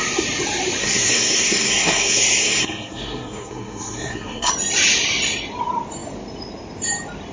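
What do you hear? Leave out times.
Steady machine-shop noise: a high hiss with a few light knocks.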